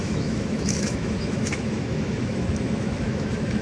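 A steady low rumble with a few faint clicks in the first two seconds.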